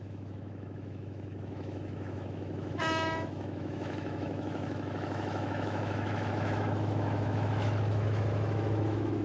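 Passenger train running past: a steady rumble of the coaches on the rails, with one short horn blast about three seconds in. The rumble grows louder, then eases near the end.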